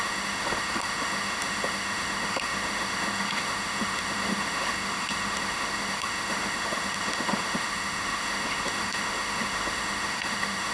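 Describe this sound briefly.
Handling noise from an angler in a kayak cranking a baitcasting reel: irregular light clicks and taps over a faint steady hum.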